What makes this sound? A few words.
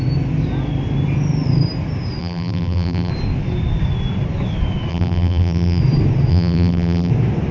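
traffic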